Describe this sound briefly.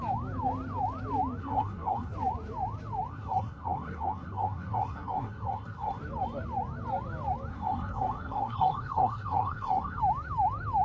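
Ambulance siren wailing in a fast yelp.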